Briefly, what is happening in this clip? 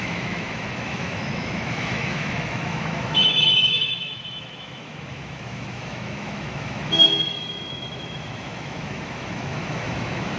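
Motor scooters running through floodwater, a steady mix of engine and water noise.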